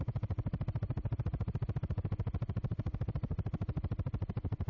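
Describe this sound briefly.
Honda Forza 350 scooter's single-cylinder four-stroke engine running steadily, driving the spinning rear wheel.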